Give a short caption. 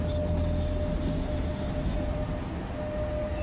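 Stadler Citylink electric tram-train in motion, heard from inside the passenger saloon.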